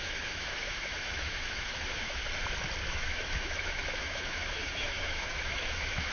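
Creek water rushing steadily over and between rocks in a small cascade.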